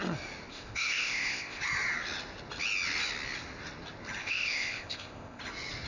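Seagulls calling overhead: four short cries that each rise and then fall in pitch, about a second apart.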